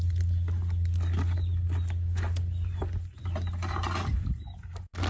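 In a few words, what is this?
water pouring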